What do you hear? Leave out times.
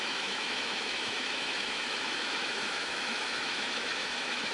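Creek water rushing steadily over smooth bedrock and through small white-water rapids.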